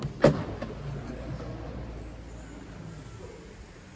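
Range Rover Evoque Convertible boot lid being opened: a sharp click of the catch releasing about half a second in, then a low steady hum for about a second and a half as the lid lifts, fading away.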